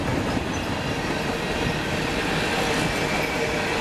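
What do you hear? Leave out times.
Freight cars of a long train rolling past at close range: a steady rumble of steel wheels on rail with rhythmic clickety-clack over the rail joints and a faint wheel squeal.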